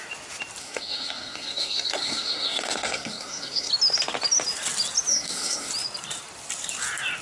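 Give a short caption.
Wild birds chirping and singing, with scattered sharp clicks and knocks.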